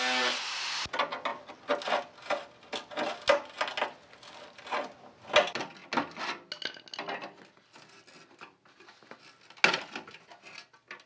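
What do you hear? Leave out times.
Angle grinder with a cut-off disc cutting through the rusted sheet steel of a Series 1 Land Rover front grille panel.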